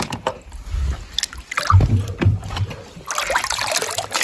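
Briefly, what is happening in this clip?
Water splashing, sloshing and dripping in a shallow plastic tub as a hand dips small toy monster trucks in and lifts them out, coming in irregular bursts with short pauses between.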